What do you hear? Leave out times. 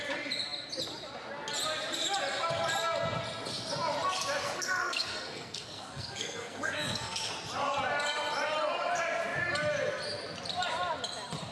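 Indoor basketball game: players and onlookers shouting and calling out, with a basketball bouncing on the hardwood court, echoing in a large gym hall.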